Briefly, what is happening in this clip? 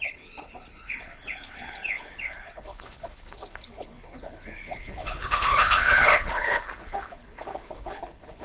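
A flock of backyard chickens: hens clucking, a rooster crowing, and small chicks peeping in short high chirps throughout.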